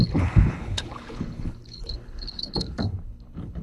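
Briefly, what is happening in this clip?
A hooked fish splashing at the surface beside a fishing boat as it is brought to the landing net, with scattered knocks and clicks of gear against the boat and a faint steady high whine through the first part.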